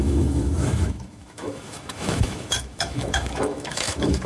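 Manual chain hoist (chain block) on a gantry crane being worked by hand: a low rumble during the first second, then irregular metallic clicks and clinks of the steel hand chain running through the hoist, with a single sharp knock about halfway.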